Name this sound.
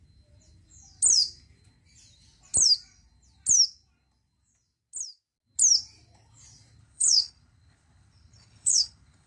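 white-eye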